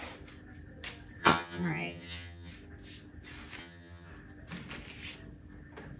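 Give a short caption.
Blue painter's tape being pulled and torn, with kraft paper rustling as it is handled.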